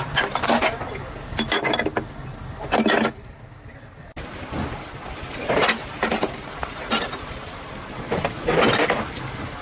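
Irregular metallic clanks and knocks, several in quick clusters, as of metal pieces being struck or handled.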